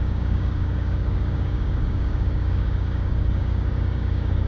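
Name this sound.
car engine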